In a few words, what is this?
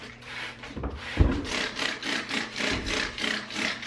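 spray bottle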